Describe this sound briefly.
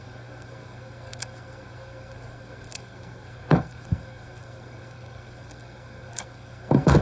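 Sharp clicks and knocks as metal snips and dried trout gills are handled.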